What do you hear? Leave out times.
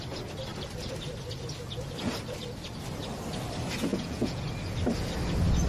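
Outdoor ambience with faint bird chirps and scattered knocks and scrapes of a broom on wet terrace tiles.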